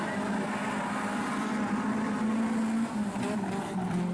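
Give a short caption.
A pack of junior sedan race cars racing on a dirt speedway track, several small car engines running hard at once, their pitch wavering up and down as the drivers work through the turns.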